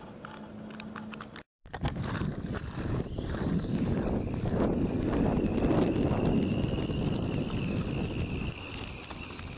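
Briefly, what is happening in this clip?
RC buggy driving on asphalt: a high motor whine that rises and falls with the throttle over a steady rough rolling noise of wheels on the road.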